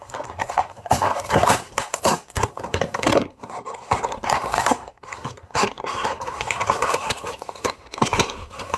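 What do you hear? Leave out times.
Clear plastic toy packaging crinkling and tearing in irregular stretches while a wooden toy train set is unpacked by hand, with scattered clicks and knocks from the box and pieces being handled.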